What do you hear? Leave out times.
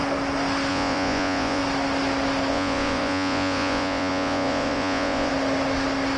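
Electric motor and propeller of an 8S-powered FPV flying wing running at a steady whine with air rushing past.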